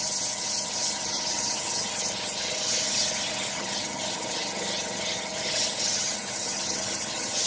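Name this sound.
air blow gun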